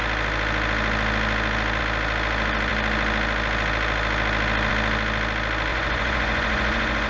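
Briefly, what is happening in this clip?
Large diesel generator running steadily at constant speed.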